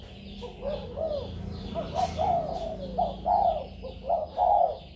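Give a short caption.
Spotted doves cooing, repeated phrases of several low coos with short pauses between them. Faint high chirping runs underneath.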